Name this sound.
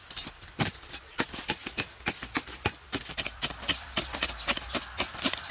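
digging tool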